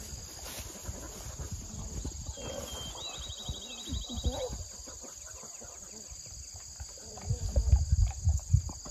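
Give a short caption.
Insects droning steadily at a high pitch.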